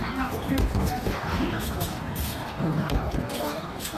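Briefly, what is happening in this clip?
Basketballs bouncing and thudding on the floor.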